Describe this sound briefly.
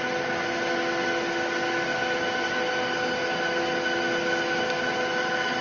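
Boeing 737-900ER cabin noise at a window seat while taxiing: the steady whine of its CFM56 engines at idle over a broad rumble.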